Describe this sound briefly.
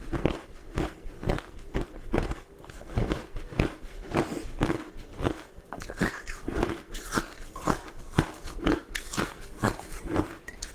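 Matcha-flavoured crushed ice being bitten and chewed close to a clip-on microphone.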